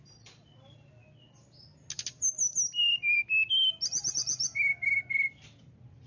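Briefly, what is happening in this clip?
Brown-chested jungle flycatcher singing in three bouts of high, flute-like whistled phrases. The last bout holds a long whistle that falls steadily in pitch.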